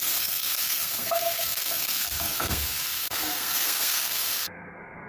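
Mushroom pieces sizzling in hot oil in a non-stick wok as the pan is shaken, with a few light knocks. The sizzle cuts off suddenly a little before the end, leaving only a faint hiss.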